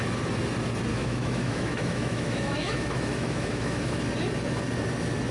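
Steady low hum of a small shop's ambience, with faint voices in the background.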